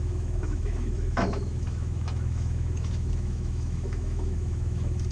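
Steady low mechanical hum of the party boat's running machinery, with a knock on deck about a second in and another near the end.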